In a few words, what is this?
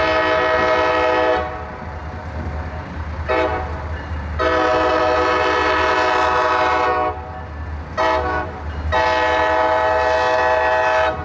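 train horn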